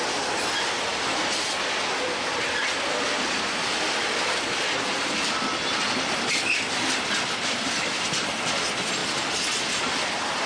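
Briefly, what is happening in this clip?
Freight train's goods wagons, sliding-wall wagons and empty stanchion flat wagons, rolling past steadily, their wheels clattering over the rail joints, with brief high wheel squeals now and then.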